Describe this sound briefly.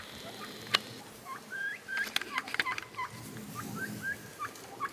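A flock of wild turkeys calling.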